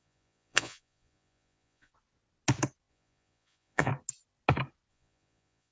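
A handful of short, sharp computer mouse clicks in small groups, one about half a second in, a pair about two and a half seconds in, and three more between three and a half and four and a half seconds in, with near silence between them.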